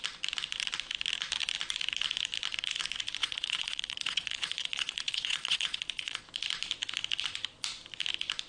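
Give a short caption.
Steady, fast typing on a DN Works Ryujin custom mechanical keyboard with an aluminum plate, vintage Cherry MX Black linear switches lubed with 205g0, and GMK keycaps: a dense run of keystroke clacks with a few brief pauses.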